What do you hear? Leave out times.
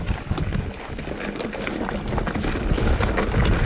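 Mountain bike riding down a rocky trail: wind buffeting the camera microphone with a low rumble, over a constant clatter of tyres on loose stones and the bike rattling over rocks.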